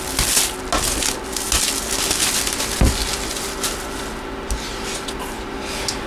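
Hands handling a shrink-wrapped cardboard box, with light crinkling and rustling and a few sharp knocks and taps; the loudest knock comes about two and a half seconds in.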